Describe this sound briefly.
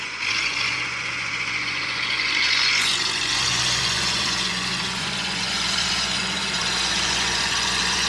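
Fiat 640 tractor's four-cylinder diesel engine running under load as it pulls a loaded sugarcane trolley.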